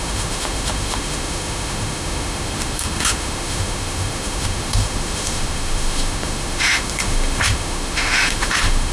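Small metal parts of a model radial engine kit clicking and clinking faintly as they are handled in gloved hands: a scattering of light, sharp clicks, the sharpest two near the end.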